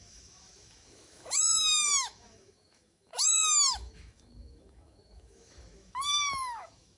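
Kitten meowing three times: high-pitched mews, each under a second long, rising then falling in pitch.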